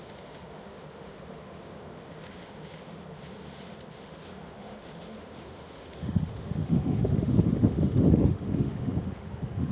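Wind on the microphone: a steady low rumble, then from about five and a half seconds in, loud, rough gusts buffeting the mic.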